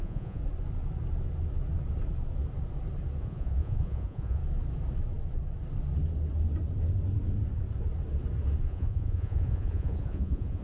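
Tram running along the track, heard from inside the car: a steady low rumble of wheels and running gear.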